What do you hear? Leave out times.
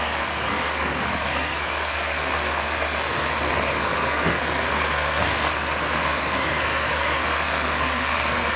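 E.M. Baldwin diesel cane-train locomotive running under load as it pulls a rake of loaded cane bins. The engine noise is loud and steady.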